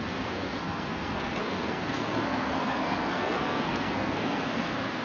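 City road traffic: cars passing on a wide avenue, a steady hum of tyres and engines that swells a little midway as a car goes by.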